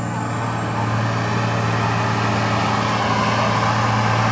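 Off-road trial truck's diesel engine working hard as the truck climbs a dirt mound: a steady low drone with a thin high whistle slowly rising above it.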